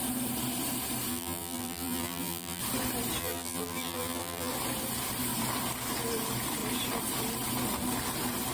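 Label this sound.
water tap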